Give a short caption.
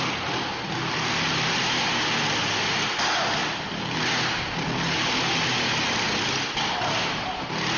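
Motorcycle engine running hard as the bike laps the vertical wall of a Wall of Death drum.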